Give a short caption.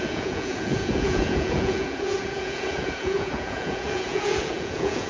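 Open-top freight cars of a freight train rolling past close by, steel wheels rumbling and clicking over the rail joints with a steady wheel squeal.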